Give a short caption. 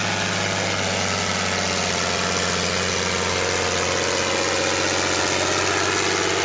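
Diesel engine of a John Deere farm tractor running hard under load as it pulls a weight-transfer sled in a tractor pull.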